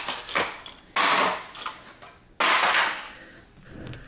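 A crankbait's plastic packaging being opened by hand: two loud crackling snaps about a second and a half apart, then a short run of quicker, softer rustling near the end.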